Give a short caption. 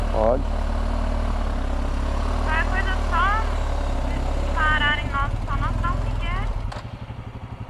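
BMW boxer-twin motorcycle riding with heavy wind and road noise.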